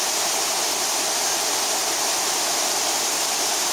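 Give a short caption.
Multi-tiered waterfall pouring down over rock into a shallow, rocky stream: a steady, even rush of falling and splashing water that does not change.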